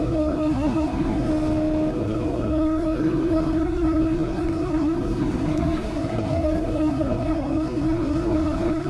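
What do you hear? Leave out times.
Kawasaki ZX-25R's 250 cc inline-four running steadily at high revs through an SC Project titanium exhaust while cruising at highway speed, a continuous buzzing drone over wind and road noise.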